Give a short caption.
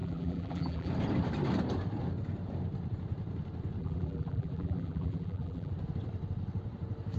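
Motorcycle engine running steadily while riding over a rough dirt road, with road rumble and wind noise on the microphone.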